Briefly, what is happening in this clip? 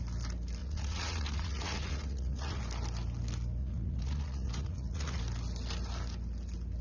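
Thin clear plastic packaging around a pack of shower caps crinkling and rustling as it is handled by hand.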